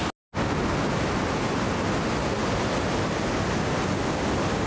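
Water rushing loudly down a rocky river cascade, a steady, close wash of noise, broken by a split second of total silence about half a second in.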